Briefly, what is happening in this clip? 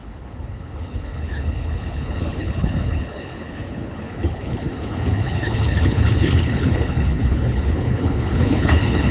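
Amtrak Pacific Surfliner train departing.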